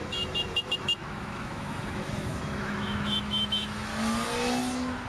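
Motorway traffic with a motorcycle engine that swells and drops in pitch as it passes close by near the end. Two quick runs of four or five short, high-pitched beeps come about half a second in and again about three seconds in.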